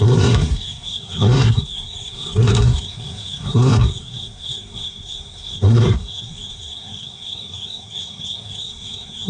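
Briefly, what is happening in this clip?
Male lion roaring to call his separated brother.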